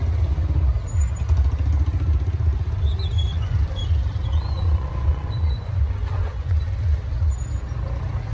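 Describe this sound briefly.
Motorcycle engines of a slow-moving crowd of riders, a steady low rumble, with a few brief faint high tones over it.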